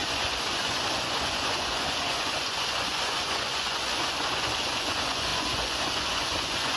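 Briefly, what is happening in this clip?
Waterfall pouring down a rock face and splashing into a pool: a loud, steady rush of falling water.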